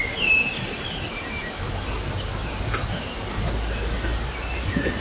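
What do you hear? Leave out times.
A steady, high-pitched drone of insects.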